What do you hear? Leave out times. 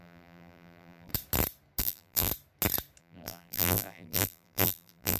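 Ratchet head of a 17/19 mm ratcheting spud wrench being worked back and forth by hand, its pawl clicking.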